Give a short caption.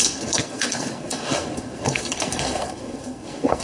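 Clear slime being pressed and stretched by hand, making irregular wet clicks, pops and squelches.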